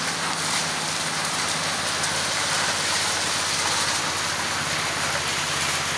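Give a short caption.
Heavy rain pouring steadily, with a faint low steady hum underneath.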